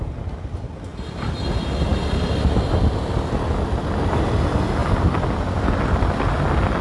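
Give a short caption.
Wind buffeting the microphone of a camera moving fast along a road, over a steady rumble of vehicle engine and tyre noise.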